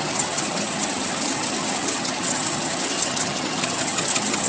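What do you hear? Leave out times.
Weeden Model 8 toy steam engine running fast under steam, a steady rapid ticking clatter from its piston and flywheel.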